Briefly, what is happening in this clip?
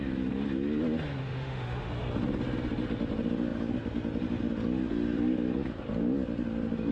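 Off-road dirt bike engine revving hard, its pitch rising and falling over and over as the rider accelerates, shifts and backs off over the bumps.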